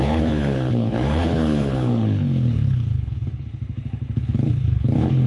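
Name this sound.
motorcycle exhaust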